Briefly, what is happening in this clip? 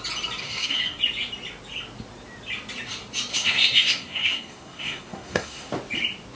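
Small parrots chattering and squawking in a dense, high twitter, in spells broken by short lulls, played from a computer.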